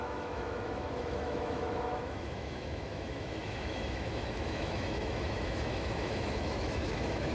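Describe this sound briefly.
Norfolk Southern freight locomotive's multi-tone air horn sounding the grade-crossing signal, long, long, short, long, as the train approaches and passes.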